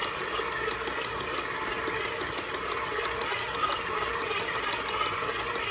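Stand mixer motor running steadily, its dough hook kneading a stiff bread dough in a stainless steel bowl, with light ticks about once a second. The dough has come together and is pulling away from the sides of the bowl.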